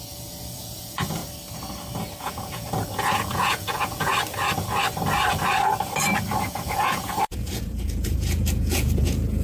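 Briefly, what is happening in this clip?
A spoon scraping and clinking in a saucepan as chocolate powder is spooned in and stirred, over a faint steady hum.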